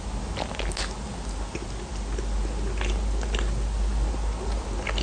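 A person chewing food with the mouth closed, close to the microphone: quiet, scattered mouth clicks, with one sharper click about a second in.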